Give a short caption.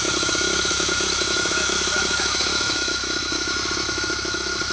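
Dirt bike engine running steadily at a constant low speed with no revving, carrying a steady high whine over the exhaust note.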